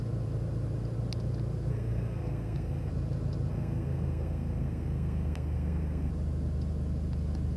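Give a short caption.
Steady low hum of an idling car engine.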